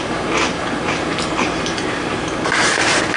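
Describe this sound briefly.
A person chewing a hard, crunchy dried-pea snack (World Peas) with the mouth close to the microphone.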